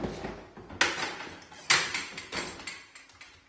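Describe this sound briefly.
Tools and hard parts being handled and set down at a workbench.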